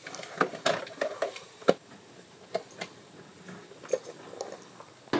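Light clicks and knocks of electrical plugs and cords being pulled out of a wall outlet and power strip by hand, with one sharper click about one and a half seconds in, then quieter handling.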